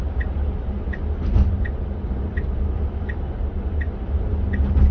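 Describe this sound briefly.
Road and tyre rumble inside the cabin of a Tesla Model 3 electric car moving at speed, with a few short thumps.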